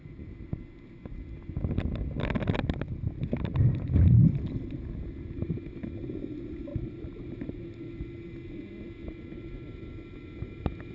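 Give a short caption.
Underwater sound picked up through a camera's waterproof housing.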